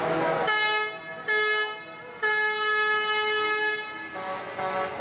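Semi-truck horn on a race-team hauler honking: two short blasts, then one long blast of about two seconds.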